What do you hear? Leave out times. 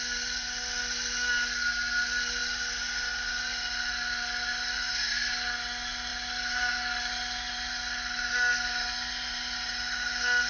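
Tornador air-powered cleaning gun running continuously: compressed air hisses through its whirling tube with a steady whine.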